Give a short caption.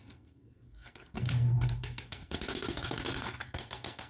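Plastic toy kitchen pieces and their wrapping being handled: several bursts of fast crackling and rattling.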